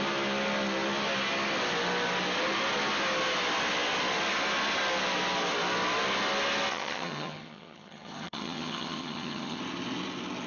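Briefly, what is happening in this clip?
Tractor-pull competition engine running flat out under load down the track.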